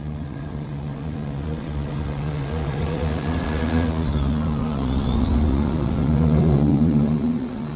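East Midlands Railway Class 170 Turbostar diesel multiple unit pulling out of the platform past the listener. Its underfloor diesel engines run steadily, growing louder to a peak about six and a half seconds in, then easing as the last carriage goes by.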